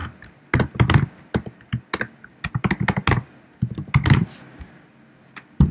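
Typing on a computer keyboard: quick, irregular runs of sharp keystrokes that stop about four seconds in, followed by two separate clicks near the end.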